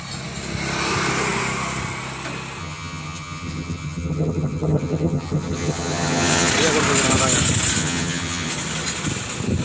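A vehicle engine running steadily at idle under men's voices, with metallic clanks of tools being worked on a truck wheel around the middle.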